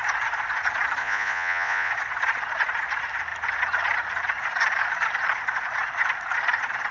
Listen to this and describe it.
Soundscapes > Nature
Frog chorussing in Ontario, Canada in pond April. Most of the noise is made by Wood Frogs (Lithobates sylvaticus or Rana sylvatica) but there are a few Spring Peepers also. When this recording was made (mid April) the Wood Frogs have come out of hibernation, and the males are swimming around the pond and calling for females.
Ontario, wood-frogs, frogs, spring, Field-recording, chorus, binaural, pond